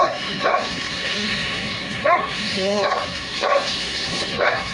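A dog barking repeatedly, about six or seven short barks spaced half a second to a second apart.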